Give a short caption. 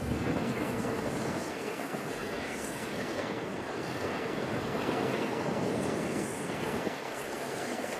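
Double-stack intermodal container well cars of a freight train rolling past close by: steady wheel-on-rail noise with repeated clicks from the wheels.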